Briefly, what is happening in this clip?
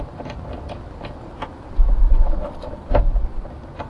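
Ratchet wrench and socket extension clicking irregularly while backing out a 7mm screw from a truck door panel.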